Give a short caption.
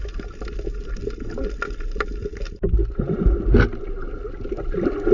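Underwater sound heard through a camera's waterproof housing: muffled water noise with recurring bursts of bubbling gurgles and a few dull knocks.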